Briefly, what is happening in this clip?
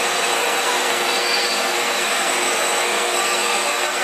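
Confectionery-production machinery running steadily on a twin-screw cooking extruder line: a continuous loud machine noise with a few steady hums and whines through it.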